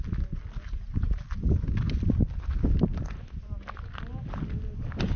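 Footsteps on a dirt and gravel path, heard as a string of short knocks, under a heavy low rumble of wind buffeting the microphone.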